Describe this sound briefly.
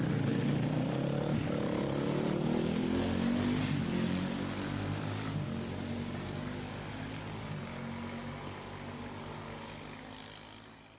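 An enduro motorcycle's engine approaches, grows loud as the bike passes close by, its note rising and falling with the throttle.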